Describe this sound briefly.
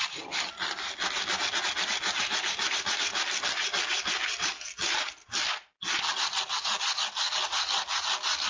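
Hand wire brush scrubbing rust off an old cast-iron block plane and its parts, in rapid back-and-forth strokes.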